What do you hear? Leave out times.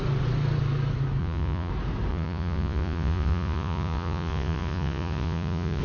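Motor vehicle engines running with road traffic noise, a steady low hum.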